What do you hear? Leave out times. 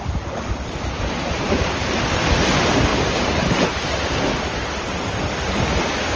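Small waves of a calm sea washing in on the shore.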